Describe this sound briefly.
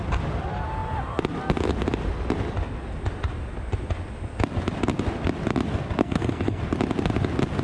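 Star-mine fireworks barrage: aerial shells going off in rapid, overlapping bursts.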